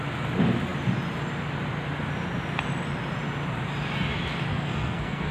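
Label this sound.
background noise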